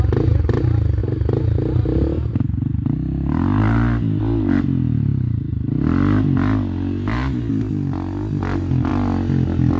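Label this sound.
motorcycle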